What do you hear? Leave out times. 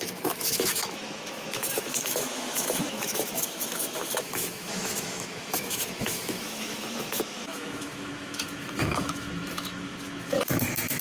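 Cooking sounds.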